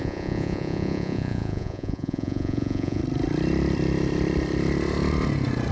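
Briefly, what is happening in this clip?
Yamaha YFZ50 youth ATV's small single-cylinder four-stroke engine running as it comes closer, growing louder.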